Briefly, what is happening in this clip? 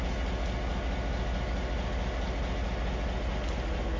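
EMD G12 diesel-electric locomotive's engine running with a steady, deep rumble.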